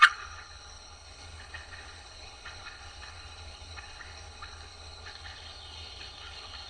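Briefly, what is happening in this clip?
Osceola wild turkey gobblers gobbling loudly at close range.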